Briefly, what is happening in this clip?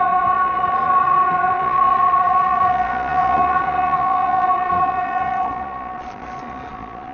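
Outdoor public warning siren sounding the 'Important Public Announcement' signal as a test.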